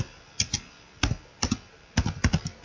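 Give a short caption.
Typing on a computer keyboard.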